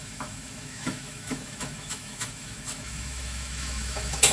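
Chef's knife chopping ginger on a wooden cutting board: a run of short, irregular chops, then a single louder knock near the end. A low hum comes in about halfway through.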